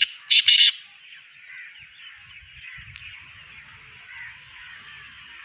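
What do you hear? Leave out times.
Black francolin calling.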